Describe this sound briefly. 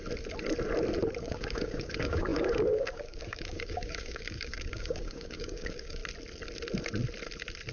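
Water sloshing and gurgling, heard muffled through an underwater camera housing as irregular low surges.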